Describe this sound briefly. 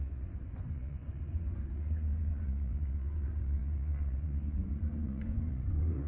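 A car engine idling: a steady low rumble with a faint hum above it.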